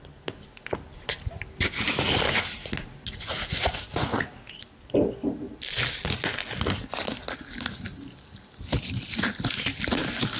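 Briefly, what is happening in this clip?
Thick peach slime being pulled by hand out of a plastic pumpkin-shaped jar and stretched.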